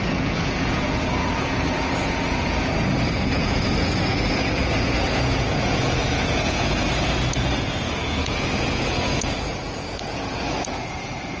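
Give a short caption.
Diesel engine of a MAN A22 (NL323F, Euro 6) city bus with a ZF EcoLife six-speed automatic, running under load as the bus drives past.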